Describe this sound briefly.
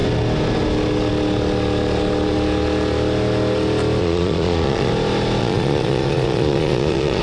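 ACT Late Model stock car's V8 engine at racing speed, heard from inside the cockpit.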